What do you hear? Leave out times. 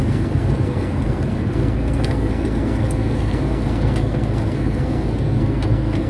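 Car cabin noise while driving in rain: a steady low engine and tyre hum on a wet road, with scattered light taps of raindrops on the windshield.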